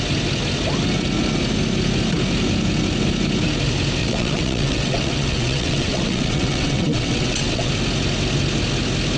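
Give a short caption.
An engine idling steadily while a truck-mounted Ezyloader hive loader lifts and swings pallets of beehives. Four short sharp clanks from the loader and pallets are spread through the sound.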